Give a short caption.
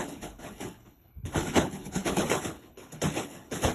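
Ceiling fan blades repeatedly slapping a foil (Mylar) balloon, a rapid crackling flutter of hits that sounds like the balloon is about to pop. It comes in two stretches.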